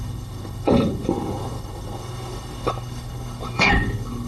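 Cast-iron brake rotor and hub of a Corvette C3 being worked off the spindle by hand: a few metal clunks and clinks, the loudest about three and a half seconds in with a short ring.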